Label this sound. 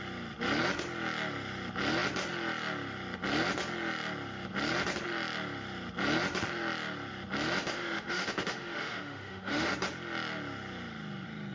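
car exhaust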